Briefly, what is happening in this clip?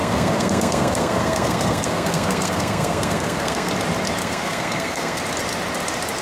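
Steady rain, with the rumble of a Kurobe Gorge Railway narrow-gauge work train fading away as it goes into a tunnel.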